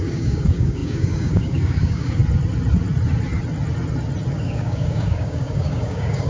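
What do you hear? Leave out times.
Boeing 737-800's CFM56 jet engines heard from the ground on final approach: a steady low rumble that grows slightly louder as the airliner nears.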